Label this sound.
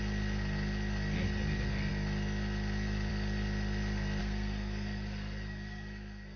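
generator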